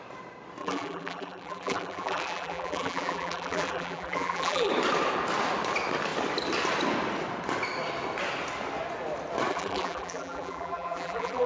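Badminton doubles rally: rackets striking the shuttlecock again and again in a string of sharp hits, with players' shoes moving on the court floor.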